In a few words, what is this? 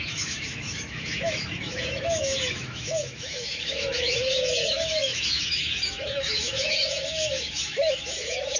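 dove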